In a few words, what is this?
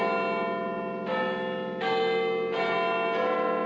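bell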